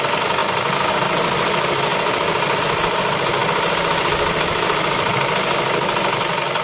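Usha sewing machine stitching at speed through mekhela cloth: a rapid, even clatter of the needle mechanism that picks up at the start and slows near the end as the seam is finished.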